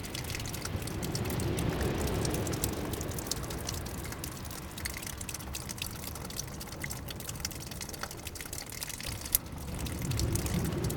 Kilkeel Beach 4
A small water stream